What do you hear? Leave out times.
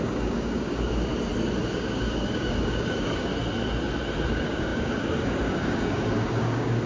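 E233-series electric commuter train pulling out of the station: a steady rumble of wheels on rail as the cars roll past.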